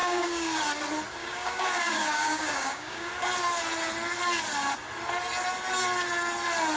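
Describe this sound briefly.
Paint Shaver Pro, an angle-grinder-type paint remover with a carbide cutter head, stripping paint from wooden shingle siding.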